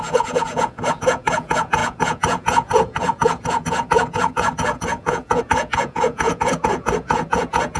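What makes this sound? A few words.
hand tool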